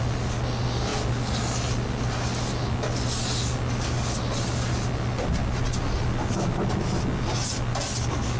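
Paintbrush strokes spreading thick POR-15 rust-preventative coating over a steel car floor pan: soft swishing rubs, the longest about three seconds in and another near the end, with a few light clicks, over a steady low hum.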